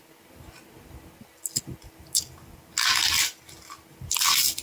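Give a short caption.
Crisp fuchka (pani puri) shells crunching as they are bitten and chewed.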